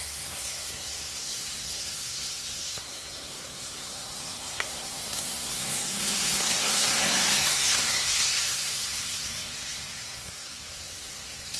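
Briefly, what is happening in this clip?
N-gauge KATO E217-series model electric train running on model track: a hiss of the wheels on the rails with a faint motor whine, swelling as the train passes close and fading as it moves away.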